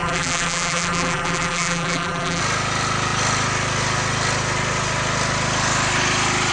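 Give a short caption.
Yard Machines 14.5 HP riding lawn mower running steadily as it drives across the grass: an even engine drone with a faint steady whine above it.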